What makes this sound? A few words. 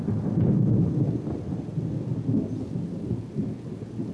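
thunder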